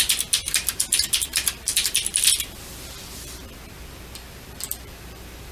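Computer keyboard typing: a quick run of keystrokes for about two and a half seconds, typing in a name, then a single click about five seconds in.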